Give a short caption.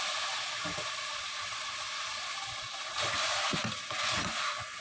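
Mutton and taro root sizzling steadily in hot oil in a pressure cooker pot.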